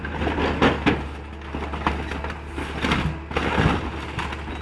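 Orange-peel grapple of a scrap-handling machine crushing and tearing into a hatchback's body, a run of irregular crunching and cracking hits, with the machine's engine running steadily underneath.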